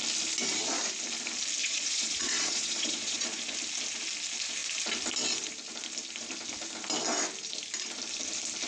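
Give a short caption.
Garlic cloves, whole spices and dried red chillies sizzling in hot mustard oil in a steel kadhai, roasting in the oil, with a steady frying hiss. A metal spoon scrapes and stirs against the pan over and over.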